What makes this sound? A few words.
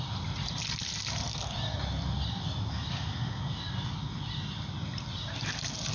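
watering can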